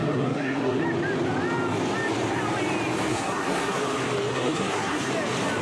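A field of dirt-track modified race cars running laps at racing speed, their engines a loud, steady, overlapping drone as the cars pass the grandstand.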